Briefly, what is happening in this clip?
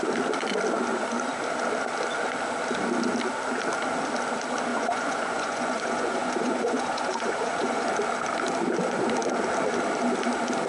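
Underwater sound picked up by a camera on a coral reef: a steady wash of water with bubbling and a scatter of faint clicks.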